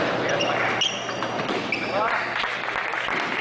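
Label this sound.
table tennis ball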